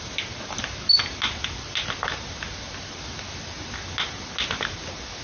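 Buttons on a Panasonic Lumix DMC-FZ300 camera body being pressed: a scatter of faint small clicks, with one short high beep about a second in.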